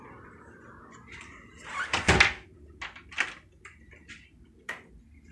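A loud bang about one and a half seconds in, followed by a scattering of short, sharp pops and clicks.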